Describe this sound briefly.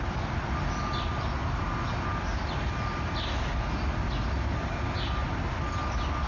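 Outdoor yard ambience: a steady low rumble with scattered short bird chirps and a faint high tone pulsing steadily.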